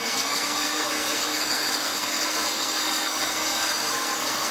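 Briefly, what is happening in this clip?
Countertop blender with a glass jug blending almond milk, fromage blanc and crushed biscuits and chocolate bars into a shake.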